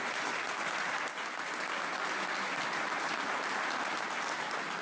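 Audience applauding steadily, with one person's claps close by standing out from the rest.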